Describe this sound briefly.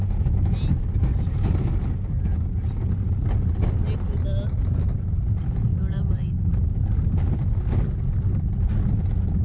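Steady low rumble of a car driving over an unpaved dirt road, heard from inside the vehicle.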